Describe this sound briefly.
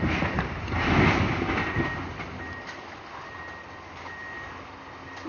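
Brick masonry being torn off the top of a wall by an excavator and crashing down.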